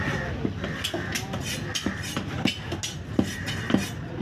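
Cleaver chopping chunks of spot trevally on a wooden log block: a quick, irregular series of sharp chops, roughly two a second, each blade strike hitting the wood.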